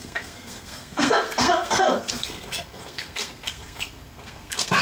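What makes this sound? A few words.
cough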